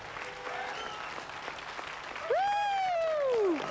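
Audience applauding, with a loud, long pitched wail about two and a half seconds in that rises briefly, then slides steadily down and stops just before the end.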